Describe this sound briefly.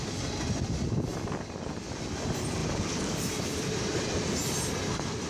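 Freight train's cars rolling past close by: a steady, loud rumble and clatter of steel wheels on the rails, with brief high wheel squeals now and then.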